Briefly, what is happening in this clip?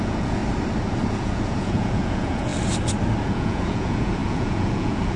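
Steady rush of a Toyota RAV4's climate-control blower pushing air out of the dashboard face vents, with the engine idling underneath; the air now comes from the face vents after the mode-damper servo motor was recalibrated.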